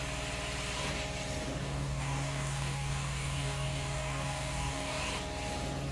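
Hot-water carpet extraction machine running steadily with a low hum, its wand hissing and rushing as it sprays and sucks water from the carpet. The rushing changes in tone about one and a half seconds in and again near the end as the wand moves.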